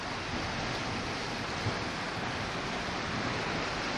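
Steady wash of choppy sea water mixed with wind noise on the microphone.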